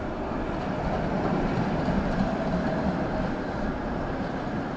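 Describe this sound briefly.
Tram running along its rails.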